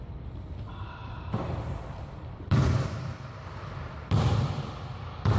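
Basketball bounced on a hardwood gym floor: four bounces about a second apart, each with a hall echo.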